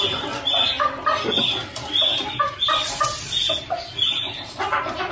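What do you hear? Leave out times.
Chickens clucking in a run of short, repeated calls.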